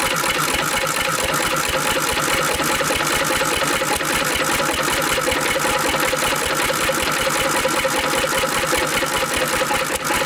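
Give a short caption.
Antique Cushman Cub throttle-governed, single-cylinder stationary gas engine running steadily on diesel fuel, its exhaust firing in a rapid, even beat.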